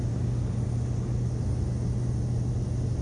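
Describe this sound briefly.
Small high-wing propeller plane in flight, heard from inside the cabin: a steady, loud low drone of engine and propeller.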